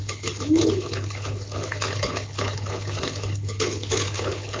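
Metal utensil stirring thick pancake batter in a glass bowl: faint, irregular scraping and clinks against the glass.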